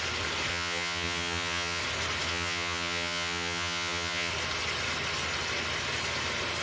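Steady hiss with a low hum beneath it from the gas stove as a pot of chicken soup heats on the flame.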